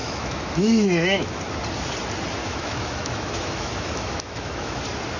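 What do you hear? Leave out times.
Steady rushing outdoor noise throughout.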